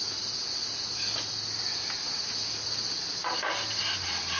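Crickets chirring steadily and high. About three and a half seconds in comes a single sharp knock as a wooden cutting board is set down, followed by a little clatter near the end.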